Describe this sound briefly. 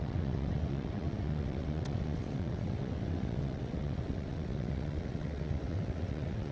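Steady rushing noise of ocean surf breaking on a sandy beach, mixed with wind on the microphone.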